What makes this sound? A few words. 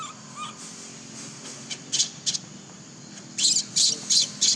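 monkey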